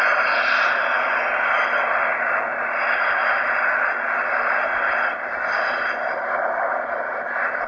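Jet engines of a twin-engine widebody airliner running at takeoff power during the takeoff roll, heard from a distance as a steady, unbroken roar.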